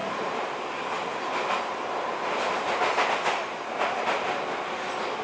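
London Underground Piccadilly line 1973 Stock train running through a deep tube tunnel, heard from inside the carriage: a loud, steady rumble of wheels and tunnel noise with faint steady whine. Clickety-clack rattles over the rail joints bunch up about two and a half seconds in, and again just before the end.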